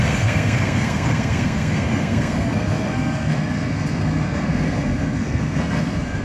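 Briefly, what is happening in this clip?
Wheels of a freight train's tank cars rolling along the rails as the train passes, the sound fading steadily as the last cars move away.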